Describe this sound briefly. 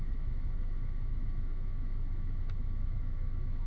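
Steady low rumble and hum.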